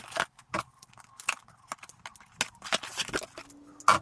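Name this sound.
packaging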